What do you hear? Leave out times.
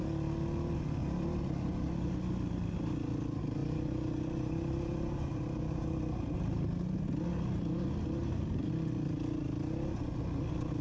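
Honda dirt bike's engine being ridden along a trail.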